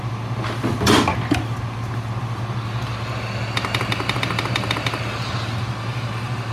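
Tools being handled on a workbench over a steady low hum: one sharp knock about half a second in, then a quick run of rapid clicks near the middle as a handheld heat gun is picked up.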